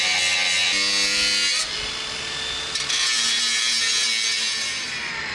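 Cordless angle grinder cutting through rusted steel nut heads, its motor whine shifting in pitch as the disc bites, then winding down in falling pitch from about four and a half seconds in as the trigger is released.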